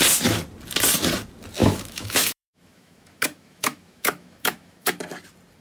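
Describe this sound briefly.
Slime being squished and poked by hand.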